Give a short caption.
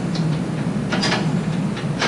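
Hand tools clinking against the metal of a Brunswick A2 pinsetter while it is worked on with the power off: five or six sharp separate clicks.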